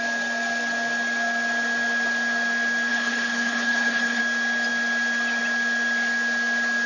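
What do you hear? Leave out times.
Large bandsaw running steadily with its dust collector, the blade cutting through an old weathered barn-wood beam as it is fed by hand.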